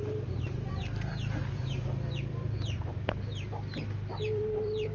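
Chickens nearby, with chicks peeping over and over in short falling chirps, a few per second, over a low steady hum. Near the end a steady tone is held for about a second.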